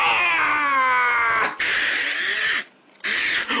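A person's voice giving a long, high scream that slides down in pitch, voicing a paper puppet chicken being sent flying. It is followed by about a second of hissing noise.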